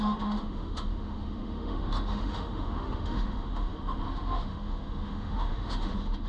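Excavator's diesel engine and hydraulics running steadily under load, with a few light knocks.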